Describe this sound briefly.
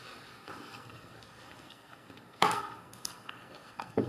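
Metal fork clinking against a white ceramic bowl, a few separate sharp clinks.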